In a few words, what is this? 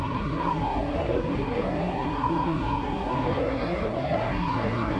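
siren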